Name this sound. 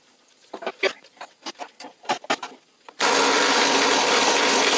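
drill press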